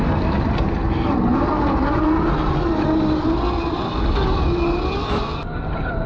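A 1/10-scale RC crawler's electric motor and geared drivetrain whining as it crawls over wet river rocks towing a trailer. The pitch wavers up and down with the throttle, and there are a few light clicks.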